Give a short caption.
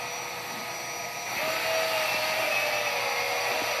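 Handheld electric rotary tool carving into a block of ice, its high motor whine wavering in pitch as the bit bites and eases.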